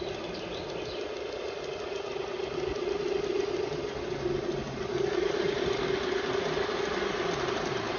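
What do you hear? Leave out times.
A G-gauge model steam-outline locomotive and its coaches running along garden railway track.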